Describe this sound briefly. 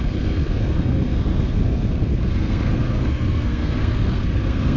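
KTM 690 Enduro's single-cylinder engine running steadily under way, its pitch shifting a little with the throttle, under a heavy low rumble of wind on the microphone.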